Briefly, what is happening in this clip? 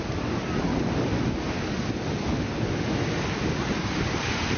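Ocean surf breaking and washing over a rock breakwater, a steady rushing wash, with wind buffeting the microphone.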